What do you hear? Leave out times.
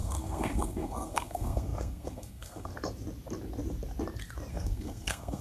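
A person chewing a sugar-coated marshmallow Peeps chick close to the microphone: soft, irregular wet mouth clicks and smacks.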